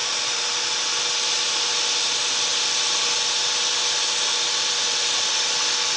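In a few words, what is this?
milling machine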